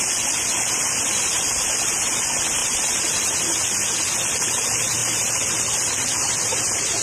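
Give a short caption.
Steady rushing of falling water from a waterfall, an even hiss that is strongest in the high range and does not change.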